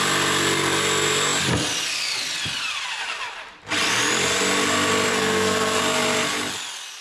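Jigsaw cutting notches into the corners of a plywood piece. It runs in two goes of about two and a half seconds each, and after each one the motor's whine falls in pitch as it winds down.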